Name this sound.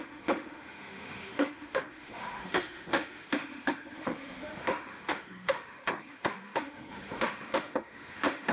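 hammer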